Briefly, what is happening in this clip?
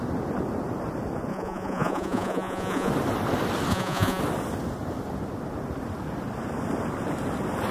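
Ocean surf.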